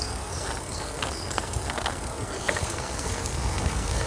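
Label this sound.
bicycle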